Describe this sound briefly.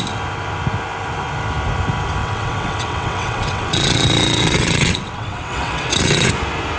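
Jackhammer breaking ground in the trench in short bursts: four in all.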